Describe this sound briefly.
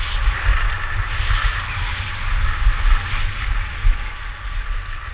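Skis sliding and scraping over packed snow on a downhill run, with wind buffeting the microphone in a low rumble.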